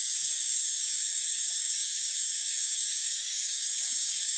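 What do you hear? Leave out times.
Steady high-pitched drone of insects in the forest.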